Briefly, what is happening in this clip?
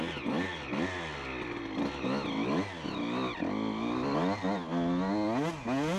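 2004 Honda CR125R's single-cylinder two-stroke engine, breathing through a full Pro Circuit exhaust, revving under way. Its pitch climbs and drops as the throttle opens and closes through the gears.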